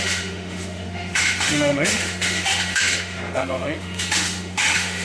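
Rudraksha beads dropped one at a time into brass pots, each landing with a short metallic clink, irregularly spaced, over a steady low hum.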